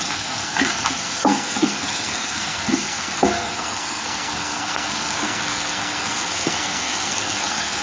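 Sliced onions frying in ghee in a metal karahi with a steady sizzle, still pale and not yet browned. A wooden spoon stirs them, knocking against the pan about five times in the first half.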